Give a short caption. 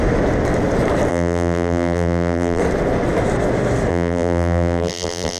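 Steady rubbing and scraping noise right at the action camera's microphone, as if something is chafing against the camera housing.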